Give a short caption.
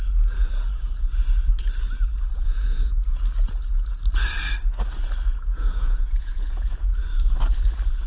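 Water sloshing and lapping against a stand-up paddleboard, mixed with wind buffeting the board-mounted action camera's microphone as a heavy low rumble.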